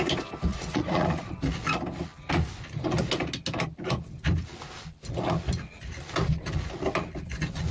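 Irregular clicks and knocks of hand tools and plumbing parts being handled while a faucet is fitted, about one or two a second.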